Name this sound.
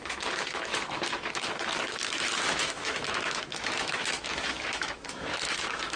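plastic bag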